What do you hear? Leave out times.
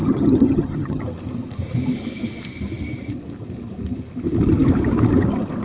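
Scuba diver breathing through a regulator underwater: a short hissing inhale with a faint whistle.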